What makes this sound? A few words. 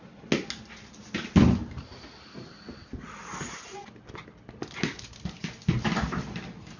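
dogs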